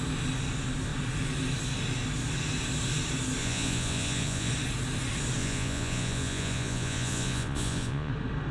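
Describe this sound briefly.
Automotive paint spray gun hissing steadily as base coat is sprayed.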